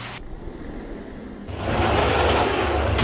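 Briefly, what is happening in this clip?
Large glass sliding patio doors rolling along their tracks in a few short cuts, a rolling rumble.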